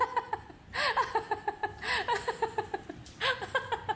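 Hearty, high-pitched laughter: strings of quick laughing notes in three or four breaths.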